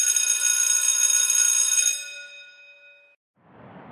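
A bright, bell-like ringing chime of many tones, held for about two seconds and then dying away over the next second or so. A steady background hiss fades in near the end.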